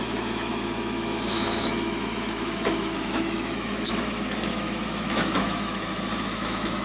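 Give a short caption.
JCB 3DX backhoe loader's diesel engine running steadily under load while the backhoe digs.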